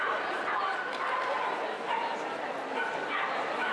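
Small agility dog barking in short, high-pitched yaps, repeated many times as it runs the course.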